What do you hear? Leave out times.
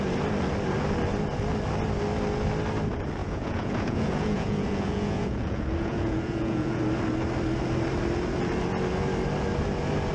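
A 604 crate-engine dirt late model's small-block V8 racing at speed, heard from inside the car. The engine note climbs and falls again and again as the driver gets on and off the throttle.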